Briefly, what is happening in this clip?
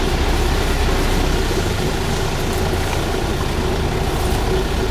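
Small vineyard tractor's engine running steadily as it drives along between the vine rows, heard close up from on board.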